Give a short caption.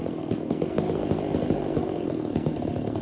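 Stihl 044 two-stroke chainsaw working hard in the cut with a rough, noisy sound.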